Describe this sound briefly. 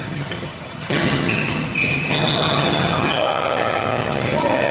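Indoor futsal play: the ball being kicked and bouncing on a wooden court, with short high shoe squeaks and indistinct shouts from players, all echoing in a large hall.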